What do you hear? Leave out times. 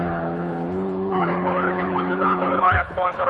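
Rally car engine running hard at high revs on a gravel stage, held at a steady pitch.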